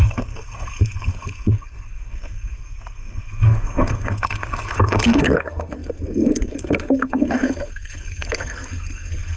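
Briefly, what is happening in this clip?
Seawater sloshing and gurgling around a camera held at the surface and dipped underwater, heard muffled with a low rumble. Irregular splashes and knocks throughout.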